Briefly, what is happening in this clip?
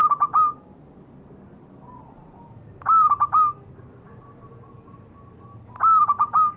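Zebra dove (perkutut) cooing.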